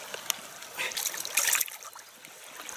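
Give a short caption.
Shallow river running over a stony bed, a steady hiss of moving water.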